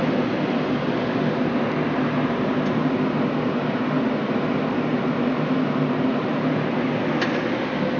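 Steady mechanical hum with a low drone, with a single sharp click about seven seconds in.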